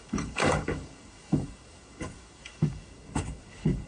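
A door's brass knob turning and the latch clicking as the door is pushed open, one sharp click-thunk under half a second in. Then a run of soft, evenly spaced thuds, about two a second.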